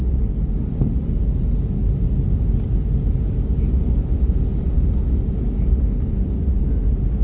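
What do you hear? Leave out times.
Cabin noise of an Airbus A321neo taxiing, heard from a window seat beside the wing: a steady low rumble of its CFM LEAP-1A engines running at low power, with a faint steady hum above it.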